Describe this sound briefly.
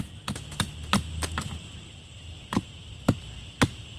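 Machete chopping into a wooden pole.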